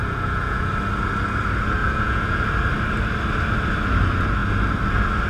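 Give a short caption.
ATV engine running under way on a dirt trail, a steady low rumble with a constant higher whine.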